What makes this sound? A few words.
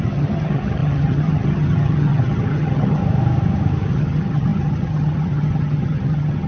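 vehicle engine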